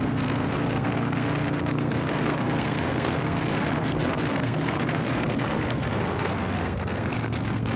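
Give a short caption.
1988 Yamaha Virago 1100's air-cooled V-twin running steadily while riding, its carburettors freshly synchronized, with wind buffeting the microphone.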